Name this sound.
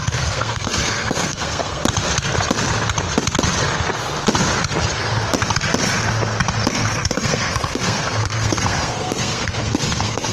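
fireworks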